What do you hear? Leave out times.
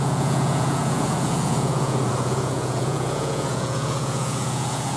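WDG4 EMD diesel-electric freight locomotive.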